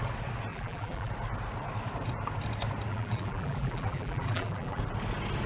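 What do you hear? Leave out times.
A car driving along.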